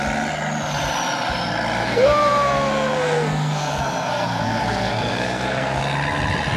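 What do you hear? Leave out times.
Steady truck-engine drone running throughout.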